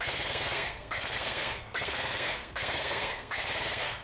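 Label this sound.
airsoft rifle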